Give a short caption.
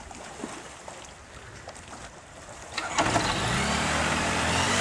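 Light aircraft's Rotax flat-four engine and propeller at low power.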